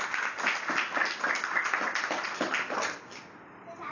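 Applause: a few people clapping by hand at an uneven, dense rate, which stops about three seconds in.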